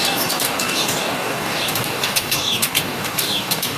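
Irregular light metallic clicks and ticks, several a second, from truing a spoked motorcycle wheel on a truing stand as a spoke wrench turns the spoke nipples. Small birds chirp now and then in the background.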